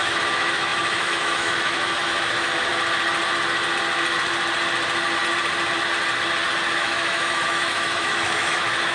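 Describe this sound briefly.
1954 Monarch 10EE metal lathe running with its spindle turning, a steady high whine.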